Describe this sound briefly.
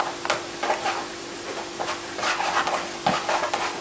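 Palette knife scraping and spreading oil paint across a canvas in short, irregular strokes, faint.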